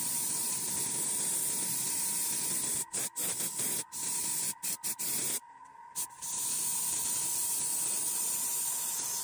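Hissing spray that starts and stops in bursts, with several short breaks around the middle, as from a spray nozzle worked on and off. A steady thin whine runs underneath.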